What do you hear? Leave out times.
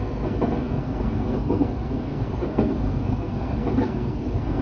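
Eidan 8000 series commuter train running, heard from inside the car.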